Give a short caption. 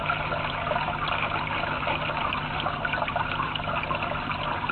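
Small garden stone-cascade water feature trickling steadily into a dish, with a faint steady low hum underneath.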